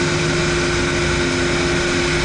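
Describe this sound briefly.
CNC laser cutting machine trimming a sheet-metal trunk pan.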